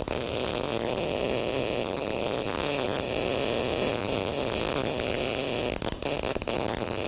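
MIG (gas metal arc) welding arc crackling steadily as the wire feeds, laying padding beads to fill a wide gap between steel plates. The arc breaks off briefly a few times in the second half.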